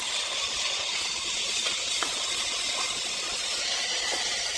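Steady, high-pitched machine-like hiss with a few faint metal clicks, which cuts off suddenly at the end.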